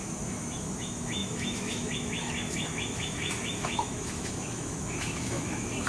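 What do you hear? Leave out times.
Backyard outdoor ambience: a steady high-pitched insect hum with birds chirping.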